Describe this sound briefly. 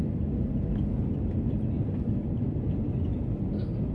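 Jet airliner on its takeoff roll, heard from inside the passenger cabin.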